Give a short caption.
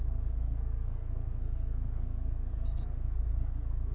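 Car engine idling steadily with a deep rumble.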